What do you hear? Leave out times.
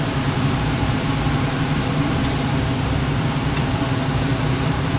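A steady low mechanical hum that holds an even level throughout, with no clear knocks or changes.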